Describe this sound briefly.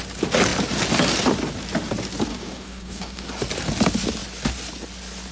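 Cardboard boxes and a plastic bag being handled and shifted.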